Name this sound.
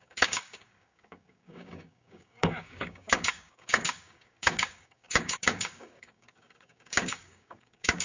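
hammer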